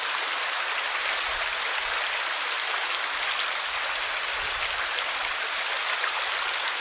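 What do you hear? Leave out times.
Small woodland stream spilling over a mossy log into a pool.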